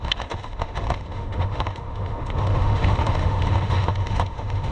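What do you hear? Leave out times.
Wind buffeting a bike-mounted camera's microphone on a fast mountain-bike descent over a dirt road, with the constant rumble of the tyres and frequent rattling knocks from the bike over bumps.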